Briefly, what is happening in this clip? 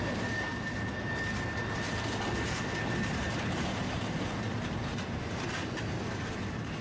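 Freight cars of a CSX train rolling past close by: a steady heavy rumble and clatter of steel wheels on rail.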